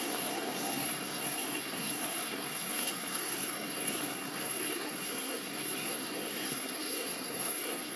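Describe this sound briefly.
Steady outdoor background noise.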